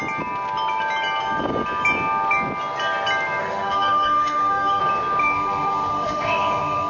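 Wind chimes ringing in gusty wind: many clear tones at scattered pitches, struck at random and overlapping as they ring on. Wind rumbles on the microphone underneath, stronger near the start and end.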